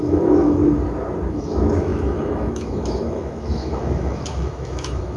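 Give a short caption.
Hands handling a plastic toy transformation device, the DX Evoltruster: rubbing, shifting and small clicks of hard plastic.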